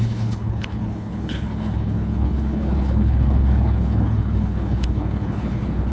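Steady low rumble of a running vehicle, swelling slightly midway, with a few faint clicks.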